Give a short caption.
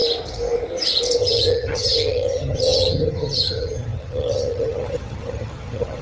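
Birds.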